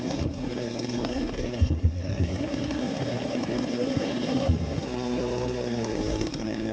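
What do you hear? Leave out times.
Stihl 021 two-stroke chainsaw idling.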